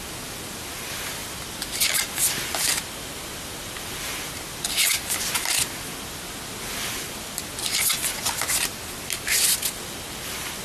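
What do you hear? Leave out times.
Thick tarot cards handled one at a time as a deck is flicked through.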